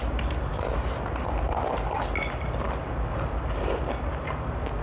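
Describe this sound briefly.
Close-miked eating sounds: the crispy coating of Sabana fried chicken crackling as it is torn and picked apart by hand.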